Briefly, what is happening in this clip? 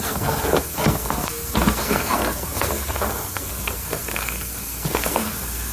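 Cardboard pizza boxes being handled, slid and lifted, with scattered rustles and short knocks.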